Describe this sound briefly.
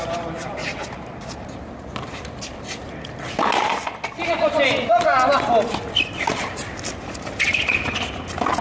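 Frontenis rally: a hollow rubber ball cracking sharply off strung rackets and the frontón's front wall, at irregular intervals. Indistinct voices between shots.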